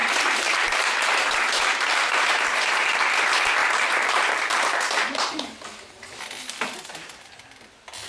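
Small audience applauding: dense clapping for about six seconds that then dies away to a few scattered claps.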